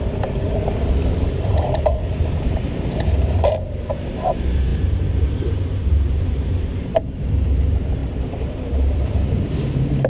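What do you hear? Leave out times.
Bicycle ride heard from a camera mounted low on the bike: a steady wind rumble on the microphone, with tyres and frame rattling over stone paving and city traffic behind.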